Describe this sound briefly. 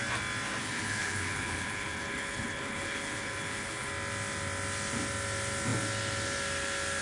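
Cordless USB-C airbrush's built-in mini compressor running steadily while it sprays paint.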